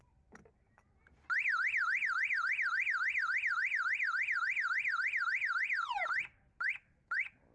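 Car alarm siren warbling rapidly up and down, about four sweeps a second, for about five seconds. It ends in a falling glide, followed by three short chirps.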